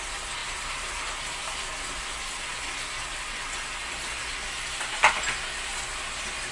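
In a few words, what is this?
water tap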